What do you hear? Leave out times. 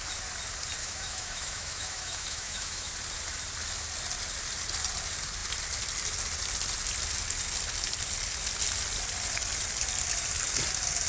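Steady high-pitched insect chorus, an even shrill hiss with fine crackle, over a low rumble.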